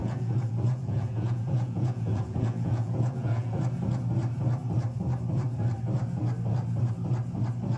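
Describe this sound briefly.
Powwow drum beating a fast, steady rhythm over a low, steady drone.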